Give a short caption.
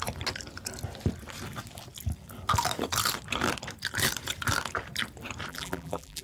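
Close-miked eating of spicy marinated raw crab: crab shell crunching and cracking under the teeth, with chewing, as a dense, irregular run of sharp crackles.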